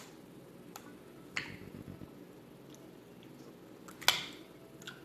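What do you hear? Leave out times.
Cooked crab-leg shells being cracked and picked apart by gloved hands: scattered sharp clicks and snaps with soft wet squishing.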